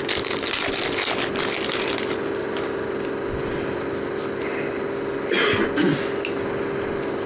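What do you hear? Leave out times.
Trading cards being handled and flipped through.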